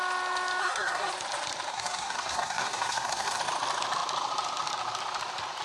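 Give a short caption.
Heljan OO gauge Class 27 model's DCC sound decoder, playing through a 27 mm bass-enhanced speaker, running its diesel engine sound and sounding its two-tone horn.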